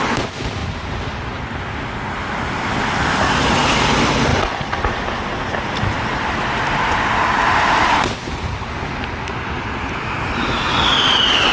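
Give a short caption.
Fireworks display: aerial shells launching and bursting.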